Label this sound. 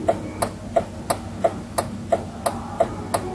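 turn signal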